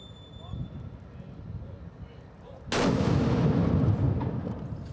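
A field howitzer fires a single shot, the traditional noon gun, a little past halfway: a sudden loud blast followed by its echo dying away over about two seconds.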